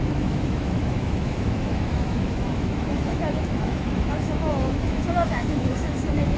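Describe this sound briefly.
Indistinct background chatter over a steady hum of store noise.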